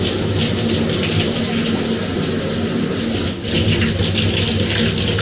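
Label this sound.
shower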